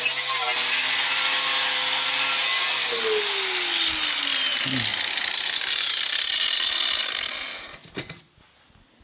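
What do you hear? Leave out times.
Angle grinder with a paint-remover disc stripping rust and old paint from rusty steel: a steady motor whine over harsh grinding.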